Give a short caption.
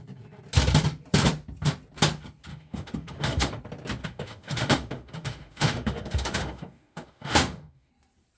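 Refrigerator drawer being slid and fitted into its rails.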